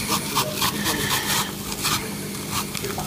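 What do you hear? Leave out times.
Small kitchen knife scoring a circle into the cut top of an apple: faint crisp scratching and many small clicks as the blade works through the flesh.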